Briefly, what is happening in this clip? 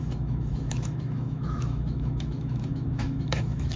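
Trading cards and hard plastic toploader holders being handled.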